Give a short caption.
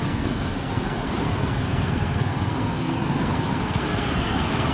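Steady low background rumble at an even level throughout.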